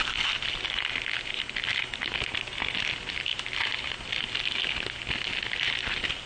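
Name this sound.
plastic wrapper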